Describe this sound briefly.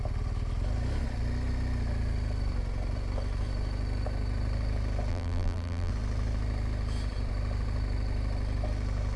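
2016 BMW R1200GS Adventure's liquid-cooled boxer-twin engine running steadily at low revs as the motorcycle rolls slowly. It is heard through a microphone on the rider's helmet chin bar.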